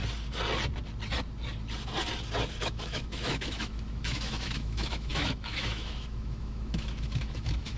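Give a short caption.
Ice scraper scraping frost and ice off a pickup's windshield glass, heard from inside the cab: a run of irregular rasping strokes over a steady low hum.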